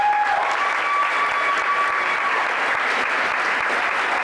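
Crowd applauding and cheering at ringside. A long held whoop rides over the clapping for the first two seconds or so.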